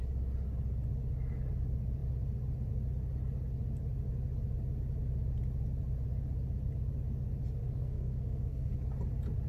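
2019 Lincoln Navigator's twin-turbo V6 idling, heard from inside the cabin as a steady low hum.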